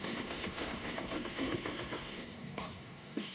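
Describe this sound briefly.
HIGHTEX 733-30 long-arm extra-heavy-duty lockstitch sewing machine stitching webbing onto heavy tarpaulin, with a steady hiss over the running of the needle.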